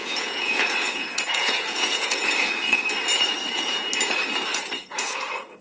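Stainless steel cups being slid and shuffled across a hard floor, scraping and clinking with a faint metallic ring. A short final burst of sliding ends about a second before the close.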